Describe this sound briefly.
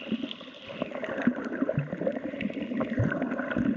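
Muffled underwater sound from a camera below the surface: water sloshing and bubbling.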